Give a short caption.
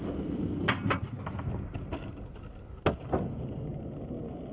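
Skateboard wheels rolling on a concrete floor, the rumble swelling and fading as the board passes, broken by about eight sharp clacks of the board popping and landing.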